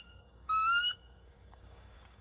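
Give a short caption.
Wood duck 'oo-eek' calls.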